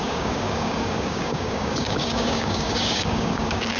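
Honeybees buzzing around the hives, a faint steady hum that grows a little clearer about halfway through, with a few light clicks and rustles.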